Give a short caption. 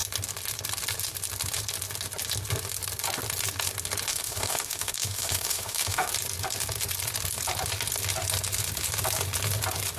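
Kindling fire being lit in a wood stove.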